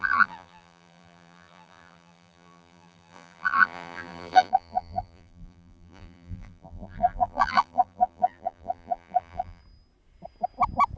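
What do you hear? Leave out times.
Geese honking.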